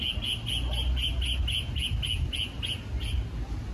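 A small animal's high chirp, repeated rapidly and evenly about four times a second, which stops about three seconds in. Under it is a low wind rumble on the microphone.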